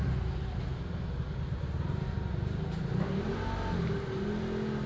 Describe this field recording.
Walking through the market, Traffic Sound